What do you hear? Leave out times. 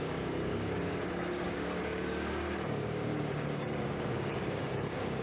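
Yamaha 115 cc single-cylinder motorcycle engine running while riding in traffic, its note rising and falling with the throttle.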